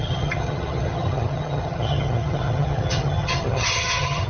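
Steady low rumble of background noise, with two short hissing bursts about three and three and a half seconds in.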